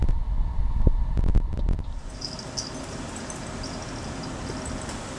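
Low rumbling noise with scattered clicks, which drops away about two seconds in, leaving a quieter steady outdoor background with faint high chirping.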